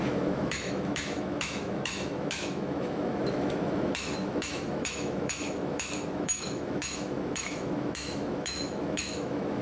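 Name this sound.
hammer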